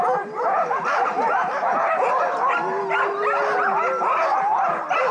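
A team of sled dogs in harness barking and yelping all at once, a dense, continuous clamour of many dogs with one long held call about two and a half seconds in. This is the excited noise sled dogs make while held back just before the start of a run.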